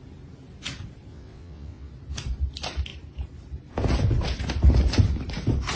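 A cat gnawing and scuffling on a blanket: a few sharp clicks and crackles, then a loud rough scuffle from about two-thirds of the way in as it thrashes, cutting off abruptly at the end.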